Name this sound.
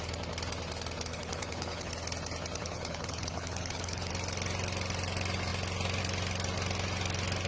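lawn mower engine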